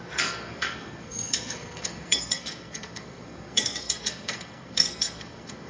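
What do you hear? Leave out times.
Metal hand tools clicking and clinking against a car's rear brake caliper and its bracket bolts.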